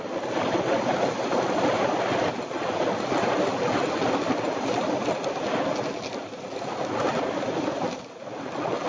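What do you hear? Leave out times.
Wind and road noise from a road bicycle riding at speed: a rushing, gusting noise over the handlebar-mounted camera's microphone, mixed with tyre noise on the asphalt.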